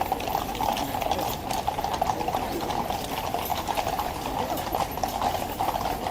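Hooves of a mounted troop of Household Cavalry horses clip-clopping on the road at a brisk pace: an irregular clatter of many hoof strikes over a steady background hum.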